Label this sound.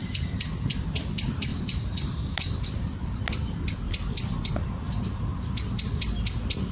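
bird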